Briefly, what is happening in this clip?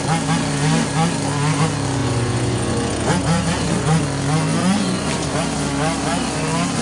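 Stihl petrol string trimmer running at high revs, its line cutting long grass and weeds, the engine note wavering as the throttle is worked.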